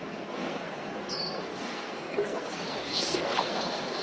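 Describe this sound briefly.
River water flowing steadily: an even rush of running water, with a few faint high chirps and light clicks over it.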